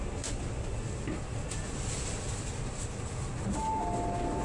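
Cabin noise of an MTR East Rail Line R-train arriving at a station: a steady low running rumble with a few sharp clicks. Near the end a two-note chime sounds, a higher tone followed by a lower one.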